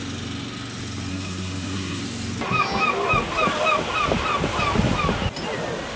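A steady low machine hum, then, after a cut, a bird calling a fast series of rising-and-falling notes, about three a second, over the wash of waves on a rocky shore.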